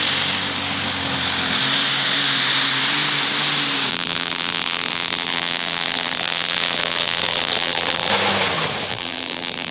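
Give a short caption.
Case IH Light Super Stock pulling tractor running at full power under load on a pull.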